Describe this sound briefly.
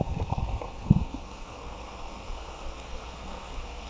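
Carbonated lemon-lime soda poured from a can into a glass, fizzing as it fills.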